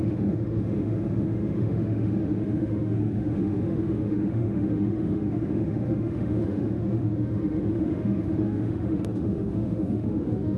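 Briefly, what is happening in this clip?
A car being driven at a steady pace, with a constant low engine and road rumble.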